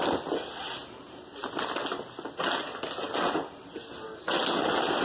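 Irregular crunching and rustling handling noises in several short bursts, the longest and loudest near the end.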